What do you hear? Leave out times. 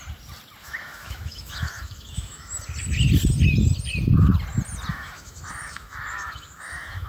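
Birds chirping and calling outdoors.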